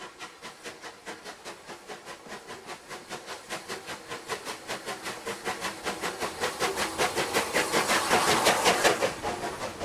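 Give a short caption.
Steam locomotive working hard as it pulls away.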